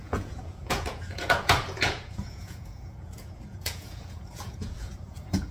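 Light knocks and clatter from handling a plastic pencil box of crayons and markers while it is put away and a spiral notebook is picked up. Most of the knocks come between a half and two seconds in, with single ones later.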